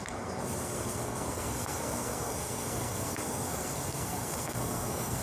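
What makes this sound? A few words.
mist sprayer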